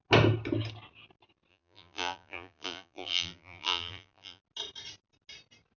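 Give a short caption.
Metal kitchen tongs knocking and clacking against a pressure cooker pot and a plate as boiled corn cobs are lifted out.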